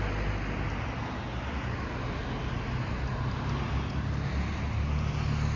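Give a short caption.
Road traffic going by.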